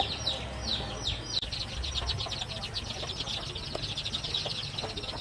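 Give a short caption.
Scattered clicks and knocks of plastic hair dryer parts being handled and taken apart by hand.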